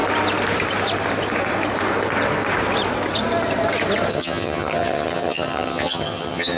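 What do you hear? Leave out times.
Foil fencers' footwork on the piste: sharp stamps, shoe squeaks and clicks of blades meeting, repeated throughout.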